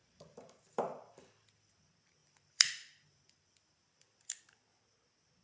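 Scissors set down on a table with a few soft knocks about a second in. A disposable lighter is then struck once, a sharp click with a brief hiss near the three-second mark, followed by a smaller click about a second and a half later. The lighter is lit to melt the cut ends of the nylon cord so they fuse.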